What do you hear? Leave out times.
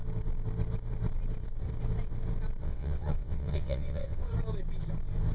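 A bus engine and road noise, heard from inside the passenger cabin as a steady low drone.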